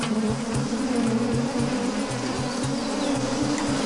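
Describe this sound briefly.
Dense buzzing of a crowded honeybee colony on the comb.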